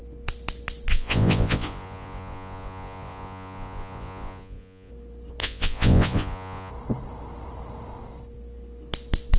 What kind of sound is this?
Sound effects > Objects / House appliances
FOODCook spark pop squeak hiss vibration echo tapping
The stove turns on with sparks and tapping, producing the sound of metal and gas igniting. Mexico City.
squeak, hiss, echo, tapping, vibration, pop, spark